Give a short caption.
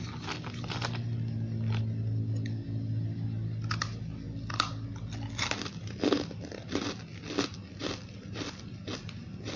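Close-miked biting and chewing of frozen white ice chunks: many sharp, brittle crunches in quick runs, with short pauses between mouthfuls.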